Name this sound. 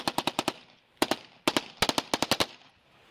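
gunfire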